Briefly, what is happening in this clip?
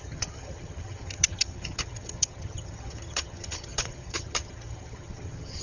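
Cats chewing dry kibble close by.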